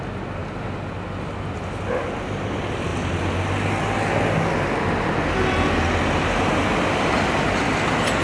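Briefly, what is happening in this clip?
Steady road traffic noise, swelling and fading as vehicles pass.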